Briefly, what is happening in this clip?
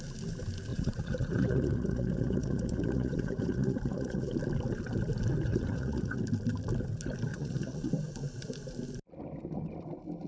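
Muffled underwater noise picked up by a scuba diver's camera.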